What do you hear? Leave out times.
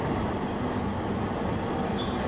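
Fiat Ferroviaria 4900-series tram running along its rails, heard from inside the car.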